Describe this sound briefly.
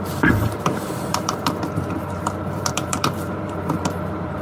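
Typing on an iPad Pro's Apple Smart Keyboard Folio, fabric-covered keys giving soft, irregular clicks in short runs.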